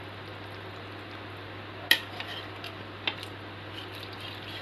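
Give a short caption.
A spoon knocking and scraping against a bowl as pieces of boiled chicken are dropped into a pan of sauce: scattered clinks and soft wet plops, about a dozen, over a steady low hum.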